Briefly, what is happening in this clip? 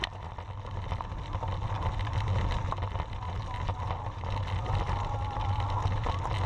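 Wind buffeting a bike-mounted camera's microphone on a fast mountain-bike descent over a dirt road, with the constant rumble of the tyres and frequent rattling knocks from the bike over bumps.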